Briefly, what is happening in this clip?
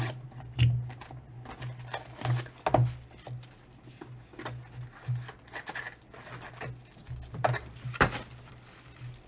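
Cardboard card boxes and a stack of sealed foil trading-card packs being handled on a table: irregular rubbing, scraping and light knocks.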